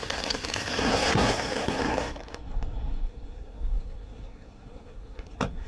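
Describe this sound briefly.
Car tyre crushing a packet of dry rusks: dense crackling of the toast breaking and the plastic wrapper crinkling.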